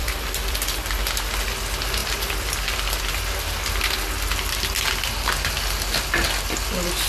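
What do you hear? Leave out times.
Onions, potatoes and carrots sizzling steadily in oil in a stainless steel wok.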